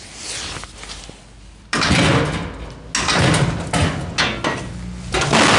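Metal rattling and scraping as a steel propane tank hung from a rope hoist is let down into an oil drum. It starts suddenly about two seconds in, comes in several surges, and is loudest near the end.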